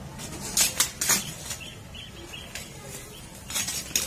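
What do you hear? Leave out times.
Weeds and leaves rustling and crackling as they are pulled and handled, in short irregular bursts.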